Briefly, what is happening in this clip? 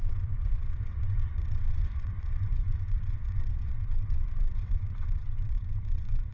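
Low, steady rumble of a city bus driving, its engine and road noise picked up by a GoPro mounted outside on the front of the bus.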